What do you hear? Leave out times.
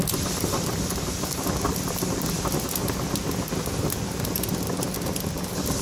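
Wood campfire crackling and popping: many small sharp cracks over a steady hiss.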